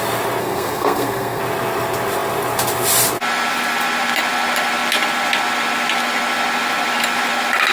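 Steady kitchen room-tone hum with a few light clicks, then a quick run of three taps near the end as flour goes into the glass bowl.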